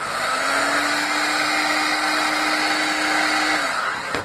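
Black & Decker heat gun running, its fan blowing hot air onto PVC conduit to soften it for a bend: a steady rush of air with a motor hum that rises slightly as it spins up. It cuts off about four seconds in, followed by a couple of clicks.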